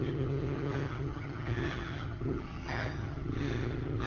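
BMW R nineT's air/oil-cooled boxer twin running at low speed on a rough dirt track. The note goes uneven as the throttle is worked about a second in, then steadies again.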